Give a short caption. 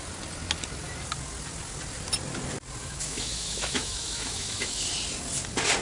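Light metallic clicks and clinks as bolts on a power steering pump clamped in a vise are worked with a T-handle wrench and a spanner, over a steady low hum.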